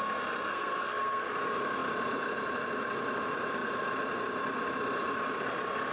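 Steady machine-shop drone with a constant high whine, a motor running evenly with no cutting going on.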